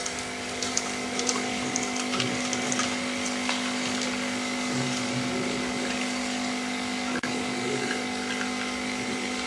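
Italcaffè Espresso System capsule espresso machine's pump humming steadily and quietly while the espresso pours into the cup, with faint small ticks over the hum.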